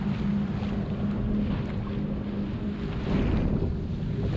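Wind buffeting the microphone and water rushing past the hull of a small sailboat under way, with the steady low hum of the boat's motor while motor sailing, which fades about halfway through.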